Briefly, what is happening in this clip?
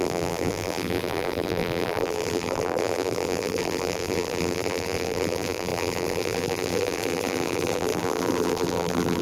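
PKP Intercity EP09 electric locomotive starting away with its train of coaches and passing close.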